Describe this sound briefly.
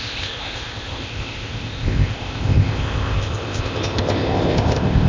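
Street traffic noise.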